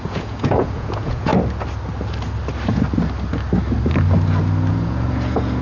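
Footsteps on asphalt and a sedan's rear door being opened and shut as a hard plastic bow case is loaded into the back seat. A steady low hum starts about four seconds in and rises a step about a second later.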